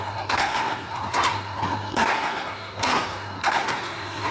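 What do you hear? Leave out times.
Automatic rebar stirrup-bending machine running.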